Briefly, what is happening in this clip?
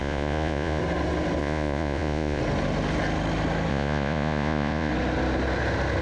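BMW R1200GS's boxer-twin engine running under way, its pitch rising and falling again and again as it revs and changes gear.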